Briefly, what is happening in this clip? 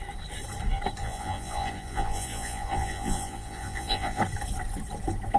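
Water rushing and splashing along the hull of a small SCAMP sailing dinghy under way, with a low rumble of wind on the microphone and a steady thin whine.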